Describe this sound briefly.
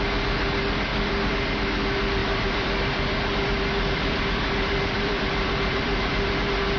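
Mack E7 inline-six turbo diesel engine running steadily on a test stand, at an even speed with a steady tone over the engine noise.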